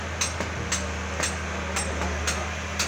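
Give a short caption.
Caterpillar hydraulic excavator's diesel engine running steadily as it demolishes a brick-and-concrete building.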